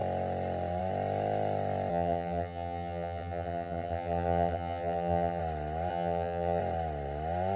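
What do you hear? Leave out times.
Chainsaw mounted in a Granberg Alaskan mill ripping lengthwise through an oak stump at full throttle.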